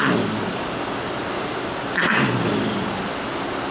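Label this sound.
cat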